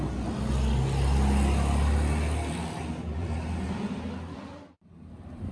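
Vintage car engine accelerating away, loudest between a half and one and a half seconds in, then fading. It cuts off abruptly about four and a half seconds in, and another engine follows.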